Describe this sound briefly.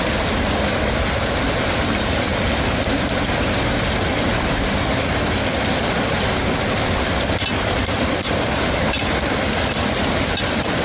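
Steady rushing noise with no words, dotted with a few sharp clicks.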